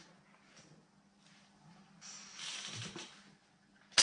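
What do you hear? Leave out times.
Handling noise: scattered clicks, knocks and scrapes as a camera is repositioned and things are moved about on a workbench.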